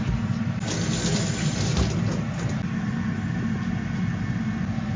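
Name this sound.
kitchen knife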